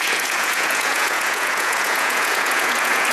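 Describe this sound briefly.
Audience applauding.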